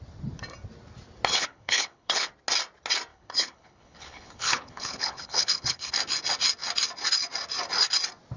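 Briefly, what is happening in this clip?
Wire brush scrubbing loose rust and flaking paint off a wrought-iron gate rail in back-and-forth rasping strokes.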